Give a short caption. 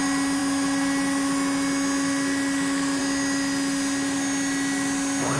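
CNC router spindle motor running with a steady, constant-pitch whine.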